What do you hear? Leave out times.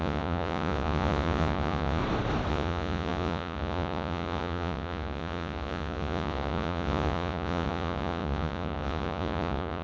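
Strong wind blowing across the microphone.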